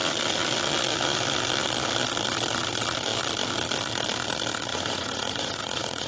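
A caster wheel spun by hand, whirring steadily on its axle; near the end, as it slows, the whir starts to break into fast ticks.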